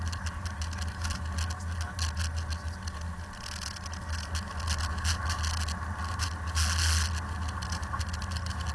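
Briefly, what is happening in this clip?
Land Rover driving at steady speed, heard from inside the cab: the engine runs with a low, even drone. Over it comes a dense, irregular crackle of small clicks from the tyres on the snowy, gravelly track.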